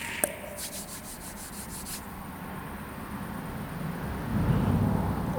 Maribor, Koroska cesta, Vinarjski potok - Jamming with location / triggering acoustics of an under street passage
No artificial processing, just playing with interesting naturally occuring echoes of a sub street passage.